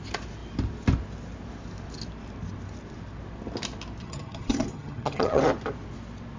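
Plastic parts of a Logitech MX Anywhere 3 mouse being handled on a silicone work mat: a series of light knocks and clicks, the sharpest just before a second in, and a longer rattling cluster around five seconds in, over a steady low hum.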